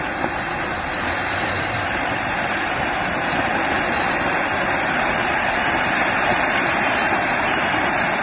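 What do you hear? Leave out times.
Large silver matka anar, a clay-pot fountain firework, hissing steadily as it sprays sparks.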